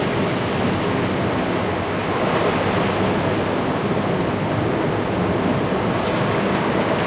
WATRWave General Waves Hitting A Cliff 01 JOAO ARAUJO PL
Recorded in Cascais, Portugal.
Edited and de-noised.
Use it for whatever you need.